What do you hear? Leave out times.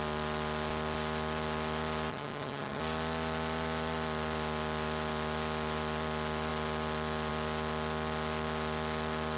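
Onboard sound of a middleweight supersport motorcycle's engine held at a steady high pitch at full throttle, over 160 mph on the banking, with heavy wind rush.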